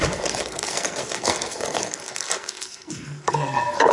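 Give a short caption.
Plastic inner bag of boxed cake mix crinkling as it is handled and cut open with scissors.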